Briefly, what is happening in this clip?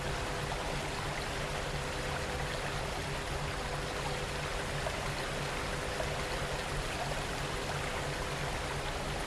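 Steady recorded rain: an even, unbroken hiss of falling rain with faint steady hum tones underneath.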